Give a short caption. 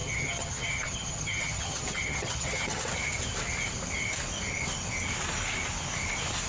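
Night chorus of insects and frogs.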